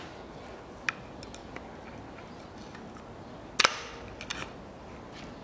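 Metal tool knocking against the exposed camshaft and cylinder head of a Daewoo Nexia 1.5 engine: a sharp click about a second in, one loud metallic clank with a short ring near the middle, then a few lighter clicks.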